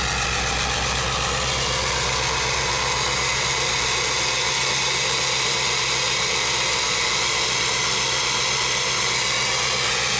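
Ford 7.3 L Power Stroke turbo-diesel V8 of a 2000 F-350 idling steadily while still cold after a cold start. It runs evenly, without the rough cold lope.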